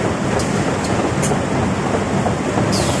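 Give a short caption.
Automatic folder-gluer for corrugated cartons running in production: a loud, steady mechanical noise.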